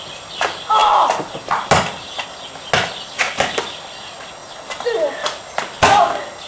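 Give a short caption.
A basketball bouncing on a concrete driveway and hitting the hoop.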